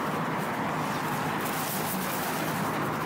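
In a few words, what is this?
footsteps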